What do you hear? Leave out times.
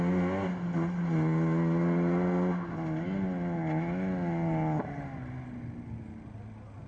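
Hatchback race car engine accelerating hard away, its revs climbing and dropping repeatedly with gear changes and lifts of the throttle.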